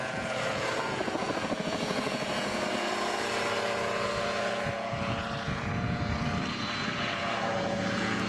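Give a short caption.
Engine and pusher propeller of an Aviomania G1sa Genesis Solo single-seat gyroplane in flight. Its pitch slides up and down as it passes and manoeuvres.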